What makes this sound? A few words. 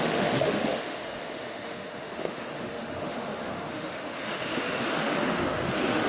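ocean waves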